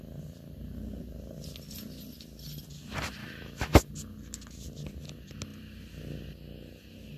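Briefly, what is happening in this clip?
Russian Blue cat purring, a low rumble pulsing in a slow, even rhythm.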